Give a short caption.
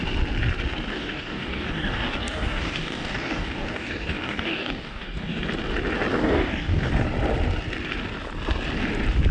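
Mountain bike riding down a frozen dirt trail: tyres rolling and rattling over the ground, with wind gusting on a chest-mounted GoPro's microphone, the rumble swelling and dipping throughout.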